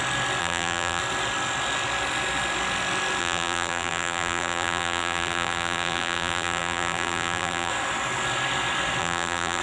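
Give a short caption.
Steady low whirring hum and hiss with a thin, steady high tone.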